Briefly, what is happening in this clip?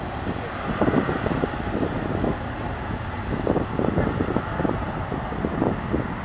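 Boeing 777-300ER's GE90-115B jet engines at takeoff power on the takeoff roll, heard from a distance.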